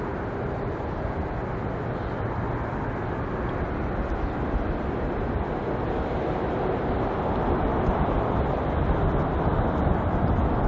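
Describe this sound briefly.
Qantas Airbus A330-303's twin General Electric CF6-80E1 turbofans at takeoff thrust, growing steadily louder as the airliner climbs toward and over the listener.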